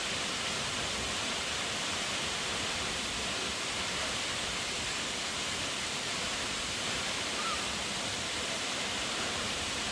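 Steady, unbroken rush of a waterfall pouring into its plunge pool.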